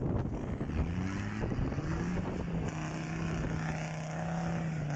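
Land Rover Discovery's engine revving up about a second in and then held at steady high revs as it pulls through deep mud, over a continuous rushing noise.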